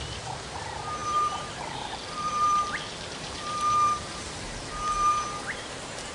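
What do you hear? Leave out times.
Wildlife ambience: a steady chorus of low, pulsing animal calls.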